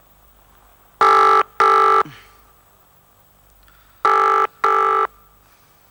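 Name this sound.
telephone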